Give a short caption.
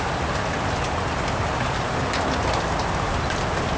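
Light rain falling steadily, with scattered sharp ticks of drops landing close by and a few brief high chirps.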